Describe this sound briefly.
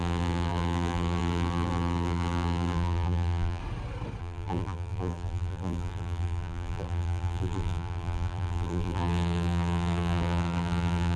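John Deere tractor's diesel engine running while the tractor rides on its rear wheels with the front end lifted.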